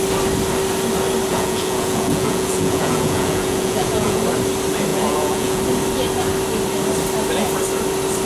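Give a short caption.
Inside a 1985 R62A subway car pulling out of a station: a steady hum over rail running noise and wheel clatter.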